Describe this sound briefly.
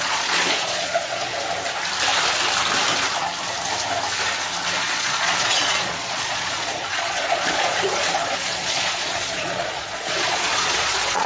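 Water running and sloshing in a large plastic basin as rice is rinsed by hand, with a few sharp knocks of a plastic scoop against the basin.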